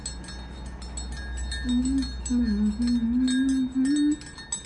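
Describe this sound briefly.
A metal spoon clinking rapidly against the inside of a ceramic mug while stirring coffee.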